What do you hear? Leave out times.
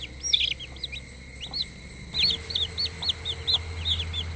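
Several newly hatched chicks peeping nonstop: rapid, high calls that each drop in pitch.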